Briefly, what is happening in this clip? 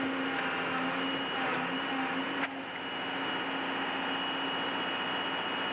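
A digger's engine running steadily.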